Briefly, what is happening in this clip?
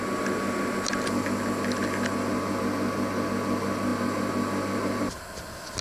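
Steady hum of a kitchen appliance or fan, with scattered light clicks and taps.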